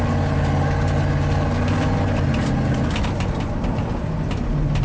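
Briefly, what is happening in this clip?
1987 GMC 1500 pickup's engine heard from inside the cab while driving, its pitch rising and falling several times as it speeds up and eases off.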